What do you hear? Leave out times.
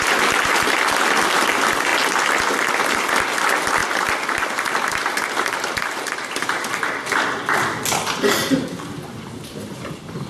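A hall full of schoolchildren applauding.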